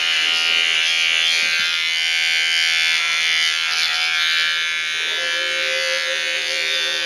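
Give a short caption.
Oster electric pet clipper buzzing steadily as it trims the fur on a dog's face.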